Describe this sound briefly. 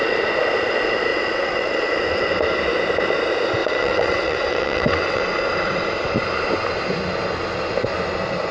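Underwater ambience recorded through a camera's waterproof housing.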